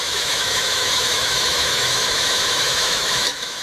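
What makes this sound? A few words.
frying onions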